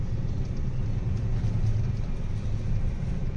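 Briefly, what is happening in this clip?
Steady low hum and rumble of a ship's machinery and ventilation.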